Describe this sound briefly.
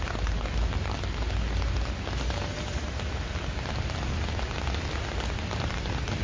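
Heavy downpour: a dense, steady rush of rain with many single drops ticking through it.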